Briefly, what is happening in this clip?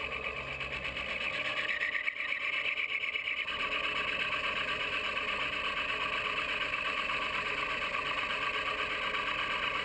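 Light clicks and taps of hands at the machine.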